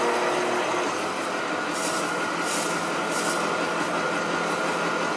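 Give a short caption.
Diesel engine of a tracked drainage plow machine running steadily.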